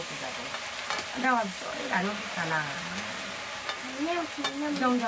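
Chopped greens sizzling in a black wok over a wood fire while a metal ladle stirs and scrapes them, with light clicks of the ladle against the pan. A person's voice is heard at times over the frying.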